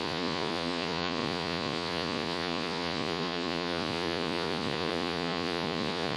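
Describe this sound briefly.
Heidelberg single-colour sheet-fed offset printing press running: a steady, even mechanical noise with a faint hum under it.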